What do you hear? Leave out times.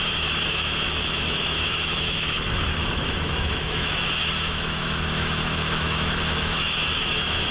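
Motorcycle cruising at steady highway speed: a steady engine hum under loud wind rushing over the helmet-mounted microphone.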